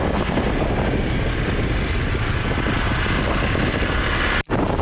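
Strong wind buffeting the microphone: a loud, steady, rumbling roar. It is broken by a split-second dropout near the end.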